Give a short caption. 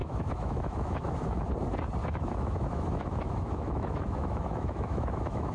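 Steady wind buffeting the microphone of a vehicle driving at speed, with low vehicle rumble underneath.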